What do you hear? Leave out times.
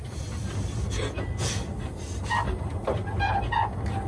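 Narrow-gauge steam locomotive and carriage on the move.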